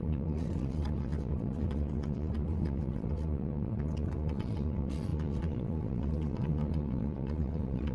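Parked car's engine idling steadily, heard from inside the cabin as a low, even hum. A few faint clicks and taps from eating are heard over it.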